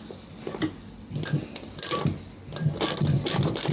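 Sewing machine stitching stone-studded lace trim in slow stop-start runs, the needle ticking a stitch at a time. There are a few separate stitches at first, then the runs grow longer and faster near the end.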